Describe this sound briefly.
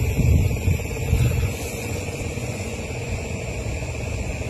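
Low rumbling handling and movement noise on the microphone as someone pushes through tall grass, over a steady faint background hum.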